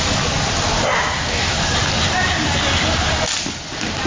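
Indistinct voices over a steady low rumble, with one sharp knock about three and a half seconds in.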